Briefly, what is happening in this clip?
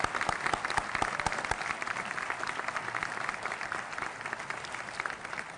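Audience applauding, a dense patter of many hands.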